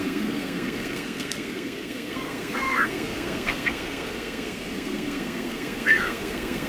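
Steady low rush of wind and surf, with three short bird calls about two and a half, three and a half and six seconds in, the last the loudest.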